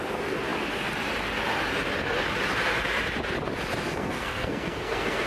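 Street ambience: a steady rush of road traffic from the road alongside, with wind buffeting the microphone.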